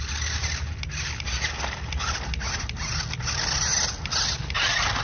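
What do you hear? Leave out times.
Small electric drive motor and gears of a remote-control off-road car whirring as it drives over rough dirt and rubble, rising and falling in loudness.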